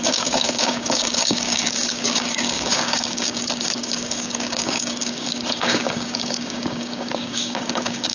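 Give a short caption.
Hedgehog chewing through a cicada's hard shell: irregular crunches and sharp clicks.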